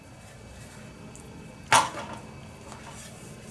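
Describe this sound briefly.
Small hard objects clinking as painting tools are handled on a table.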